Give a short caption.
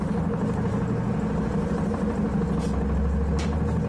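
ZiU-682 trolleybus heard from on board during a ride: a steady hum from the vehicle over running noise.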